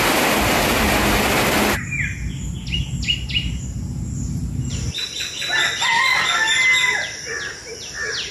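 Steady hiss of heavy rain for about two seconds, cutting off suddenly. Then small birds chirp in quick falling notes, and a rooster crows about five and a half seconds in.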